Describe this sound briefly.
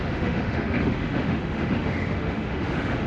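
CSX freight train with GE diesel locomotives rolling past: the engines run with a steady low sound over the wheels' clicking on the rails.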